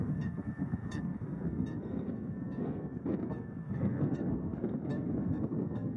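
Low, steady rumble of an Airbus A320-family airliner's jet engines on final approach, with wind on the microphone. Over it a bird gives short, high, honking calls, repeated about two to three times a second.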